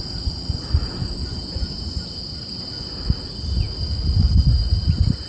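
Steady high-pitched insect chorus from the rainforest, several even tones droning without a break. From about halfway in, irregular low rumbling thumps on the microphone grow louder.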